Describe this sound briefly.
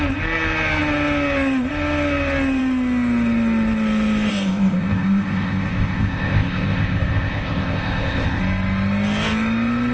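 Suzuki GSX-R600 K4's inline-four engine through a Werx aftermarket exhaust, heard from on the bike at track speed.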